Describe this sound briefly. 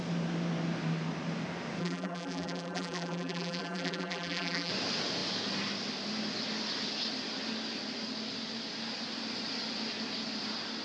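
Jet airliner taxiing, its engines running steadily.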